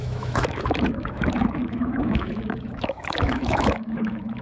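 Churning sea water splashing and gurgling, heard with the microphone dipped at and below the surface, over the low steady hum of the boat's engine.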